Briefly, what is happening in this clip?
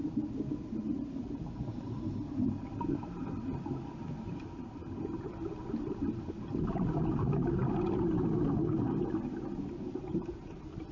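A scuba diver breathing through a regulator underwater.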